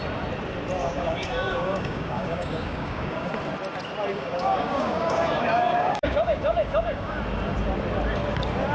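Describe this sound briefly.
Players' voices shouting and calling out during a football match on a hard court.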